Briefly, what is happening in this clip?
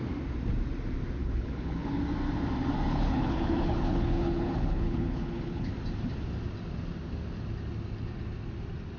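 Road vehicle noise from heavy trucks and traffic.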